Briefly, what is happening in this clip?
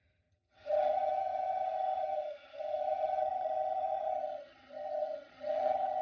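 Tyco model railway steam whistle in its billboard housing, an electric rotor pumping air through two whistle valves to give a two-note chord. It blows four blasts, long, long, short, long, each sagging slightly in pitch as it starts and ends.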